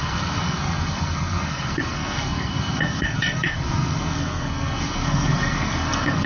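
Light clinks of tableware, seven short ringing taps: one early, a quick run of four in the middle and two more near the end, over a steady low hum.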